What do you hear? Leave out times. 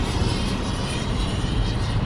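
Airplane passing overhead.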